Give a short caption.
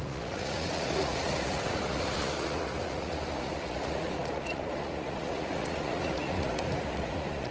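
Heavy rain falling on a vehicle's windows and body, heard from inside, with traffic on the wet road: a steady rushing noise.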